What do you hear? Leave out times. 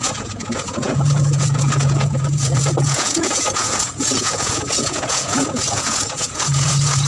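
Lumps of charcoal clinking and clattering as a gloved hand scoops them into a thin plastic bag, with the bag rustling.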